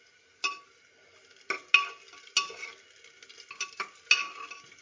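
A ladle stirring sliced onions frying in oil in an open pressure cooker. It clinks and scrapes against the pot about eight times at uneven intervals, over a faint sizzle.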